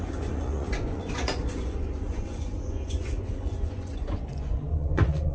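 Steady low drone of a passenger ferry, heard inside a cabin, with a few light clicks and knocks scattered through it, the sharpest about five seconds in.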